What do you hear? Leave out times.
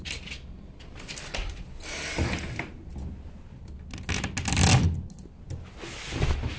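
Light metallic clinks and scraping of small metal pieces being handled.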